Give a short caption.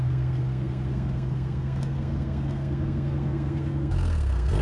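Jeep CJ5 engine running at low revs while crawling over creek rocks, its pitch rising and falling as the throttle changes.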